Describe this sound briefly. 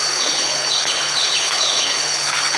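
Insects droning steadily in tropical forest, an even high-pitched whine, over a low steady hum.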